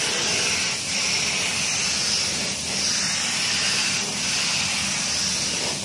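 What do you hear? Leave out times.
Compressed-air paint spray gun spraying in long steady hisses.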